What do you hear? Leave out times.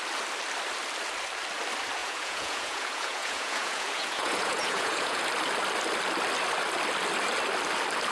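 A shallow stream running over rocks, a steady rushing of water.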